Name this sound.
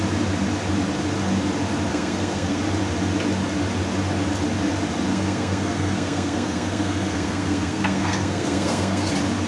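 ladle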